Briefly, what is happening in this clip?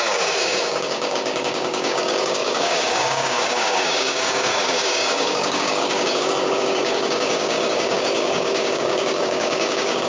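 Petrol two-stroke chainsaw running steadily and revved up and down several times.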